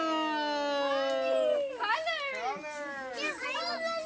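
Several children's voices holding one long drawn-out shout together that falls slightly in pitch, then breaking about two seconds in into short, overlapping excited whoops and yells.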